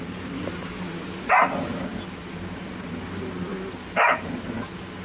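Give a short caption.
Puppies yipping as they play-fight.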